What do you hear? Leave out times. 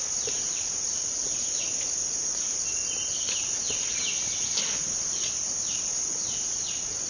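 Steady, high-pitched droning of insects.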